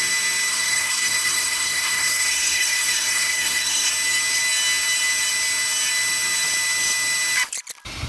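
Small metalworking lathe running steadily with a hum and a thin high whine while it copy-turns a cam blank against a pattern and follower. The sound cuts off abruptly near the end.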